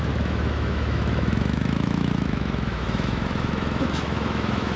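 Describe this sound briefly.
Diesel engine of a truck loaded high with acacia logs, working hard as it climbs a muddy slope, running steadily with a rough rattle.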